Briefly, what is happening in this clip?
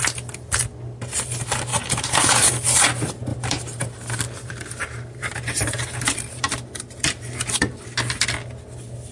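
Pokémon card packaging being opened by hand.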